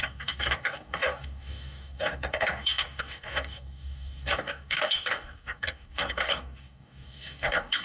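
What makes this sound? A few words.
ratchet wrench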